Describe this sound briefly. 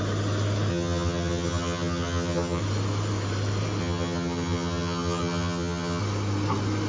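Heavy diesel engines of large hydraulic excavators loading dump trucks, running with a steady low drone that holds an even pitch and level throughout.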